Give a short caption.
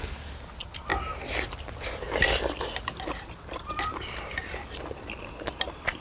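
Eating sounds from a bowl of beef short rib soup: slurping and chewing, with many light clicks of spoons, chopsticks and tongs against stone pots.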